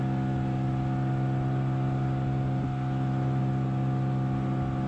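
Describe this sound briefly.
Outboard motor running steadily at speed, pushing an inflatable boat through the water.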